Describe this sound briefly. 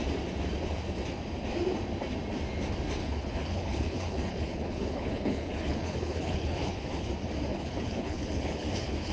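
Covered hopper cars of a long freight train rolling past close by: a steady rumble of steel wheels on the rails.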